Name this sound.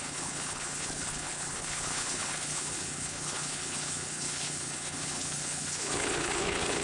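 engine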